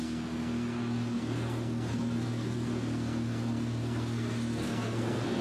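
The Alfa Romeo MiTo RX Super1600 rallycross car's naturally aspirated four-cylinder race engine running steadily while the car stands still, the note holding at an even pitch.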